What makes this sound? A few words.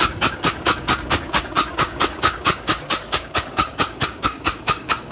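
diesel engine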